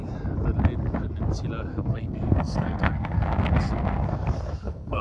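Strong wind buffeting the phone's microphone, a loud low rumble that surges and dips with the gusts.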